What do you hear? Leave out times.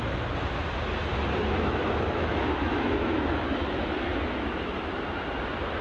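Airbus A320-232 jet engines (IAE V2500s) at thrust on the takeoff roll: a loud, steady rushing jet noise with a faint high fan whine.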